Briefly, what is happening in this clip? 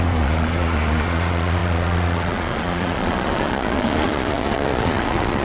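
Road traffic at a city street junction.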